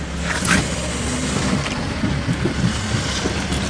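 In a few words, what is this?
vehicle engine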